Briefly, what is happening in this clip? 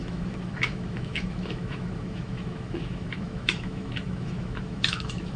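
Close-up chewing and wet mouth clicks of someone eating saucy chicken wings, heard as scattered sharp smacks over a steady low hum.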